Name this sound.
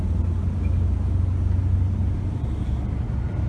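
train engine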